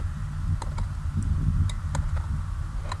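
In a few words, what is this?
cooking pot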